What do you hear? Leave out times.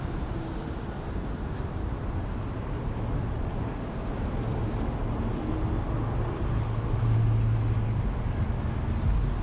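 Street traffic: a steady rumble of vehicles on the road.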